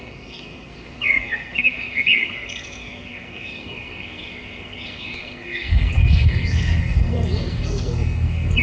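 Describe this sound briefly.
Small birds chirping in rapid clusters of short, high calls.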